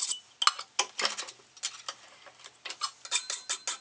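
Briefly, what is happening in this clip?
Flat file rasping back and forth over a steel blank cut from a table saw blade.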